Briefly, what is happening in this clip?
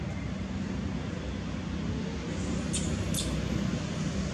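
Steady outdoor background rumble, like distant traffic.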